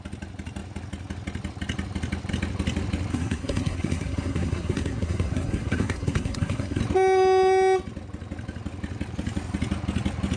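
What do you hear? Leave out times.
1995 Harley-Davidson Dyna Wide Glide's 1340 cc Evolution V-twin running steadily.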